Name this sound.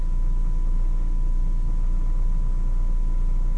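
hum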